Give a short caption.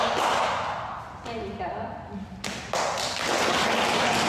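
Loud rustling, crackling and bumping from a body-worn microphone being knocked about and handled.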